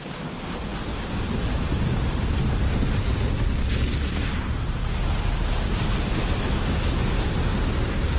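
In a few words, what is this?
off-road vehicle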